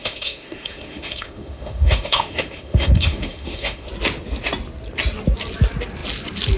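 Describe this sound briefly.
Close-up eating sounds: rice and chole eaten by hand, with wet chewing, many short mouth clicks and smacks, and fingers mixing the food on a steel plate.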